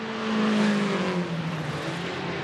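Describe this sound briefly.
Race cars driving hard through a bend one after another, their engines revving up and dropping in pitch again and again as they shift gears and lift off.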